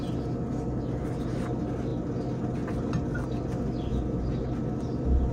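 Flour tortilla folded and pressed by hand on a wooden board: soft rustling and faint scratchy clicks of fingers on the wrap, over a steady low background hum.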